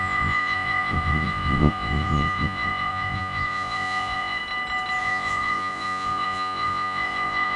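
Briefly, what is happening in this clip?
Dutch level-crossing warning bells ringing continuously while the crossing is closed: a steady ringing at several pitches, the lowest one pulsing. Irregular low rumbles come and go underneath.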